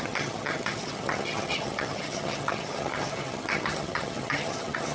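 Chalk tapping and scraping on a blackboard as words are written: a faint, irregular run of short ticks.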